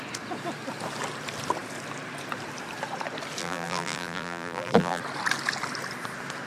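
Canoe paddling on calm river water: soft paddle strokes with drips and small splashes, and scattered light ticks. One sharper knock comes about five seconds in.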